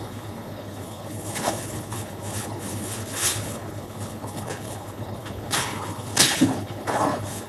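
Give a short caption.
Steady low mechanical hum of kitchen equipment, with about five short knocks and scrapes of things being handled.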